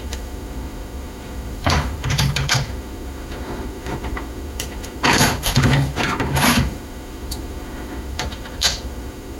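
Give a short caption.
Hard plastic Lego bricks clicking and rattling as they are handled and pressed onto a Lego Technic launcher to add weight. The clicks come in a few short clusters with quiet gaps between.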